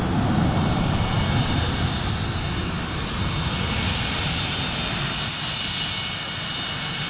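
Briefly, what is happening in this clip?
Twin General Electric F404 turbofans of an F/A-18D Hornet taxiing: a steady jet whine with thin high-pitched tones over a rush of exhaust noise.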